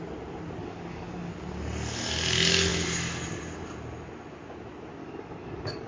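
A road vehicle passing by: its rumble and hiss swell to a peak about two and a half seconds in, then fade away. A short click follows near the end.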